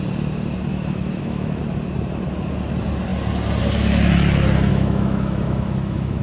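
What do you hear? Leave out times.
Motor-vehicle engines running with passing traffic.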